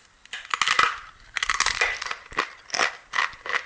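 A Jolo Chip, a spicy tortilla chip, bitten about half a second in with a burst of loud, sharp crunches, then chewed with repeated crisp crunches.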